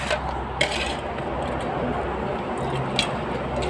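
A few light clicks and knocks as an aluminium pot is handled, then hot water starting to pour into the pot near the end.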